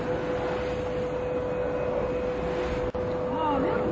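Factory machinery running with a steady hum and one constant whine, broken by a momentary dropout about three seconds in.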